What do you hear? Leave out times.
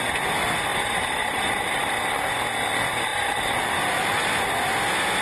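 Sprint car's V8 engine running at racing speed, heard from the open cockpit: loud and steady, its pitch rising and falling only slightly.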